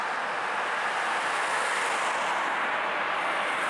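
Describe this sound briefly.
Jet noise of a British Airways Boeing 747-400's four Rolls-Royce RB211 turbofans on landing approach.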